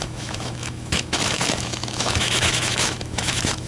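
Short bursts of scraping and rustling from a plastic scraper card and nail-stamping plate being handled and worked against each other.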